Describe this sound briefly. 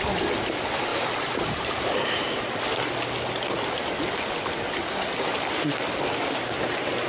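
Fast river water rushing steadily over the rocks, the tailwater below a dam running high while the dam is generating.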